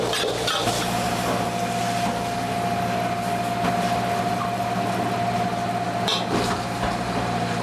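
Loud, steady machine hum with a constant whine that sets in about half a second in, and a couple of brief clatters near the end.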